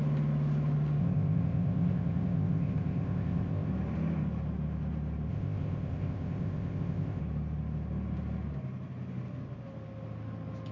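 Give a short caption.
Volvo Penta D6 inline-six diesel sterndrive engine running steadily under way, heard from inside the wheelhouse.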